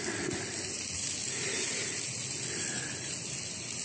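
Sausages and andouillettes sizzling faintly and steadily on a kettle barbecue grill, with a single short click about half a second in.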